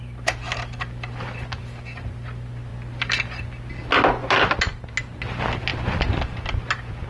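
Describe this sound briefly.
Clinks and clatters of steel parts and hand tools being handled on a workbench: a T-handle hex key working at the rotary table and the encoder adapter being fitted.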